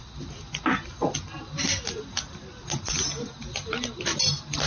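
Burning firewood in a fire pit crackling, with a dozen or so sharp, irregular pops scattered through a quiet background.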